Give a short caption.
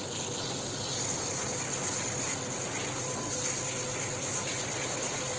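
Diesel locomotive engine working hard under load as a banker pushing a passenger train up a steep mountain gradient. It is a steady, loud drone with a deep hum and a higher whine held at one pitch.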